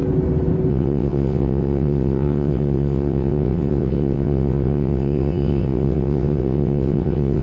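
Steady cabin noise inside an Airbus A320 in flight: the constant rush of engines and airflow, with a steady droning hum underneath.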